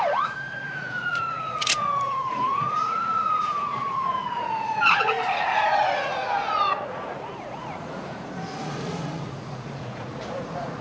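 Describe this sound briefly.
Police car sirens, several overlapping: long wails that rise and fall slowly.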